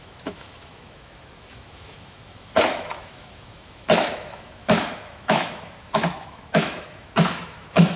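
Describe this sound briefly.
Golf iron repeatedly striking the top of a subwoofer cabinet, smashing it open.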